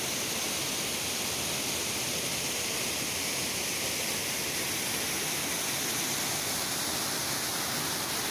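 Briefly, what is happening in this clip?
Small waterfall pouring into a river pool: a steady, even rush of water.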